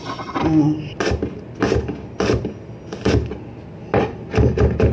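Chef's knife chopping red onion on a cutting board: a few separate knocks of the blade, then quicker chopping of about four or five strokes a second near the end.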